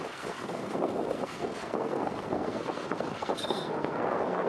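Riding noise on a moving scooter: wind rushing across the microphone over the scooter's running engine and tyres on the road, steady throughout.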